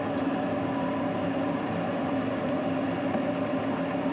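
Ceiling fan running: a steady hum with a few constant tones over an even rush of air.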